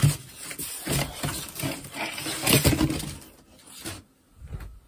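Rustling and scraping handling noise close to the phone's microphone, uneven for about four seconds and then dying down near the end.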